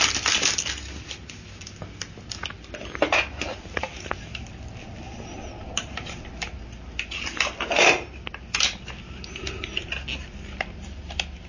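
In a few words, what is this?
plastic bag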